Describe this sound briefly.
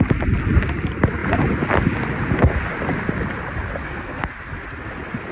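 Electric scooter wading through a flooded road: a steady rush of splashing water and wind on the microphone, with several sharp clicks and knocks.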